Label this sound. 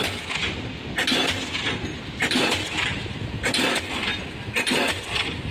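pile hammer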